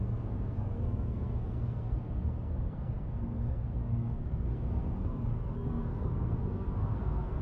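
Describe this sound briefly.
Urban street ambience: a steady low rumble of road traffic with no distinct events.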